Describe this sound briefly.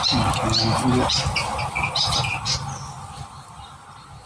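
Small birds chirping.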